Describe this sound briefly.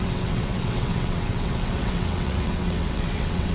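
Cessna 172R's four-cylinder Lycoming engine and propeller running at a steady power setting, heard from inside the cabin as a constant drone.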